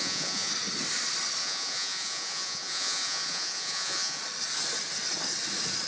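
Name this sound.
steam locomotive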